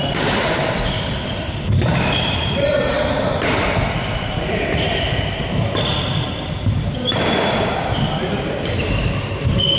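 A badminton rally in an echoing hall: sharp racket strikes on the shuttlecock every second or so, about seven in all, with short high squeaks of shoes on the court floor between them.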